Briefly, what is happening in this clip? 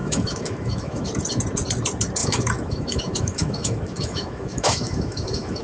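Laptop keyboard keys clicking in a run of quick keystrokes.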